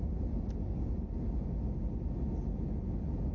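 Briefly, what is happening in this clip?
Jet airliner cabin noise during the climb after takeoff: a steady, low engine and airflow roar through the fuselage, with a faint steady tone riding on it.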